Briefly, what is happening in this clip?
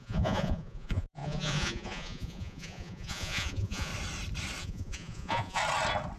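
Irregular scraping and rubbing sounds of hand work.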